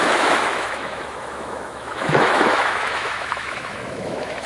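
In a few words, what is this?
sea waves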